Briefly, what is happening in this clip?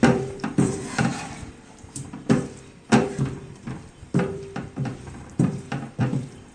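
Wooden spatula scraping and knocking against a nonstick wok while chicken and chopped vegetables are stir-fried.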